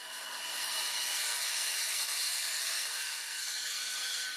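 Handheld circular saw starting with a sharp click and spinning up over about a second, then running steadily with a high whine as it cross-cuts a thick big leaf maple slab.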